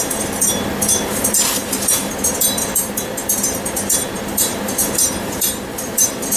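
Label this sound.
stirrer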